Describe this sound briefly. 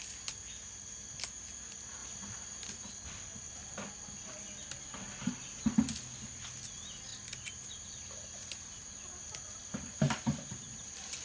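Small clicks and rustles of leaves being snapped off a bonsai by hand.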